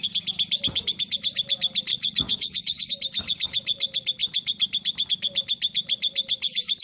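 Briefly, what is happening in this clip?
Lovebird giving a long, unbroken 'ngekek' trill.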